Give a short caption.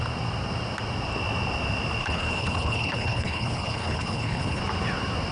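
A steady, unbroken high-pitched drone over a low hum.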